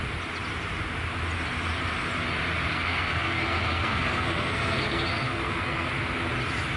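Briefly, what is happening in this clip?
ATR 72-600 turboprop taxiing at low power.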